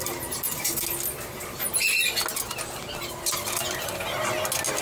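Light metallic clicks and taps of screws and steel table-leg brackets being handled during assembly, with a louder clink about two seconds in.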